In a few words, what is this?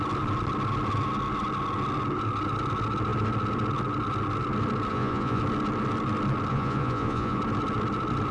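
motorcycle engine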